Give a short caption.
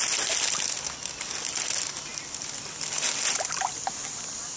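Water sloshing and splashing at the surface in several short bursts, as fish and a turtle feed on floating food.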